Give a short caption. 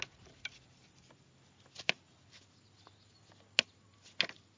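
Hatchet striking wooden poles.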